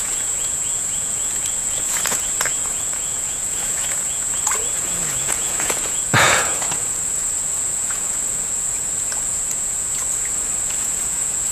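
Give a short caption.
Insects calling in a steady high whine, with a fast ticking chirp running over it for long stretches.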